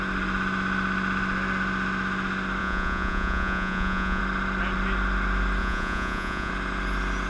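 MEP-005A 30 kW diesel generator set running at a steady speed, a constant engine drone with an even hum. Near the end a faint high whine rises and falls twice.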